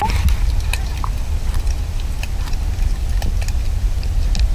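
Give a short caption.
Underwater river ambience heard through a diver's camera: a steady low rumble with scattered small clicks and crackles, and a few brief swells of noise.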